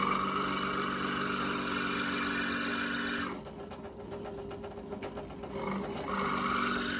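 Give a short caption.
Bench drill press running, its 7 mm bit drilling through the steel tang of a machete in two bursts.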